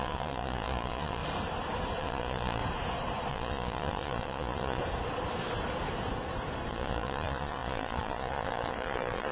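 Steady, loud rushing of wind over the microphone, mixed with the hum of small wheels rolling fast on asphalt.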